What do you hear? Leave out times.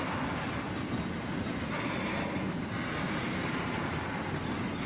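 Narrow-gauge phosphate hopper wagons of a long freight train rolling past at close range.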